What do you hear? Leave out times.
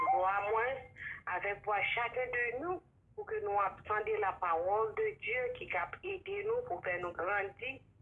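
A person speaking almost without pause, with two short breaks. The voice sounds thin and narrow, like speech heard over a telephone line.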